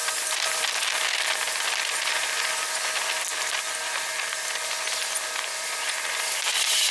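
Rustling and handling noise as camping gear and a jacket are picked through, in a bout near the start and another near the end, over a steady background hiss with a few faint steady tones.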